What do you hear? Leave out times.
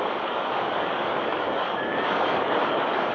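Wind blowing across the microphone.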